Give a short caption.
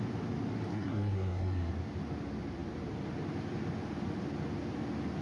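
Cabin sound of a 2015 Gillig 29-foot hybrid bus under way: its Cummins ISB6.7 diesel and Allison H 40 EP hybrid drive running steadily over road noise.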